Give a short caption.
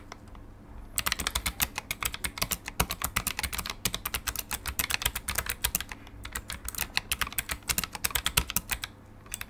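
Typing on a Meetion MK80 low-profile mechanical keyboard with clicky blue switches: a fast, dense run of sharp key clicks.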